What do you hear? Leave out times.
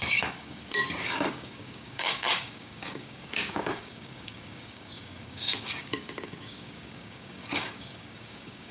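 A fork and plastic spoon stirring and tossing chicken and potato salad in a glass mixing bowl.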